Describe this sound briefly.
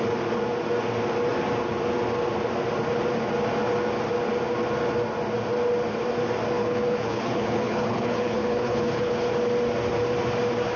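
Cable car power house winding machinery running: the big drive wheels and haul cables turning over their sheaves make a steady mechanical drone with a constant hum.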